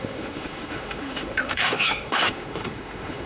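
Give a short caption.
Steady buzzing of flies or other insects.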